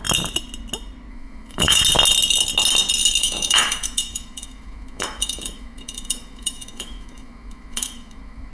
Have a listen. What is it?
Sound effects > Objects / House appliances
Glass bottle rolling 4
A glass bottle rolling on a concrete floor (in the recycling room). Recorded with a Zoom H1.